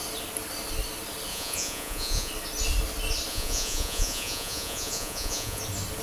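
Small birds chirping over and over, quick high downward-sweeping notes, with low thuds and a rumble around the middle.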